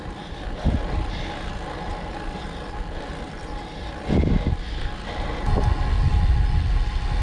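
Wind buffeting a camera microphone on a moving road bike, with tyre and road noise underneath. It swells in gusts about half a second in and in the middle, and stays stronger over the last two seconds.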